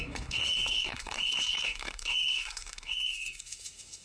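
A high, steady whistle-like tone sounding five times, each about half a second long, over a low hum and scattered clicks in a film soundtrack. It fades out near the end.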